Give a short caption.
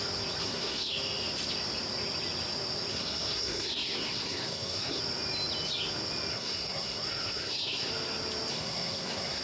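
Forest ambience: a steady high-pitched drone of insects.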